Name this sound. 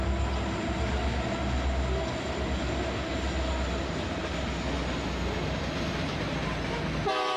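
train horn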